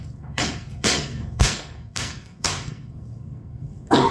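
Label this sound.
bag strap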